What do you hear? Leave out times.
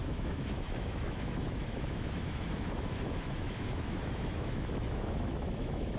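Steady rush of wind buffeting the microphone over the churning wake of an outboard-powered boat running at speed.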